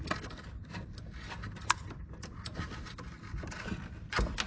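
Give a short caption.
Irregular knocks, clicks and scraping and rubbing of hands at work.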